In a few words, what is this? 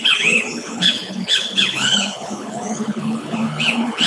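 bird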